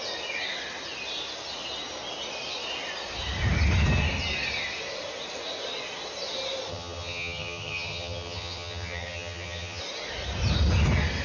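Background nature ambience of many small birds chirping. Two low whooshes swell up and fade, about three and a half seconds in and again near the end.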